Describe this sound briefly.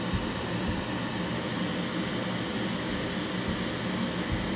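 Spray booth extractor fan running: a steady rush of air with a constant low hum.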